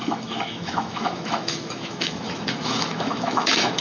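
Scattered light ticks and scuffs of feet and dogs' paws moving on loose gravel, with two louder sharp clicks near the end.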